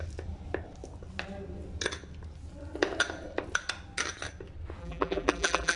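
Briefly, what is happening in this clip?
Metal spoon stirring whipped cream into melted chocolate in a cut-glass bowl, clinking and scraping against the glass in quick, irregular taps.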